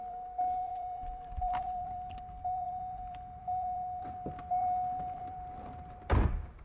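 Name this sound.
car chime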